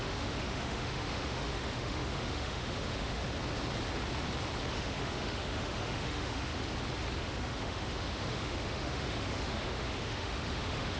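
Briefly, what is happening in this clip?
Steady, loud rush of wind over the microphone of a camera flying aloft, heaviest in a low rumble. No motor tone or separate sounds stand out from it.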